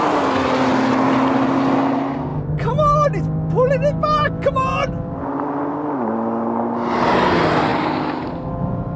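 Two performance cars, a BMW M3 CS and an Audi RS4, running flat out at the top of a drag race. A car rushes past close by in the first couple of seconds and again around seven to eight seconds, and the engine note drops sharply a little after six seconds.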